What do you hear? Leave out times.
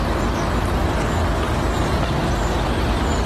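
Steady low outdoor background rumble, with faint high bird chirps now and then.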